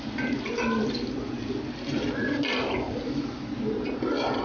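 Water pouring from a plastic container into a metal pot of potato curry. About two and a half seconds in comes one sharp knock, and near the end a metal spoon scrapes and clatters as the curry is stirred.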